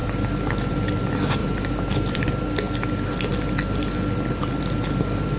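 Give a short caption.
Small dog chewing sticky toffee, faint irregular clicks of its jaws and teeth over a steady low hum.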